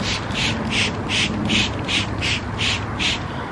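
Plastic trigger spray bottle of bleach squirted in quick repeated pumps onto a twisted cotton T-shirt, about four short hissing sprays a second, stopping about three and a half seconds in.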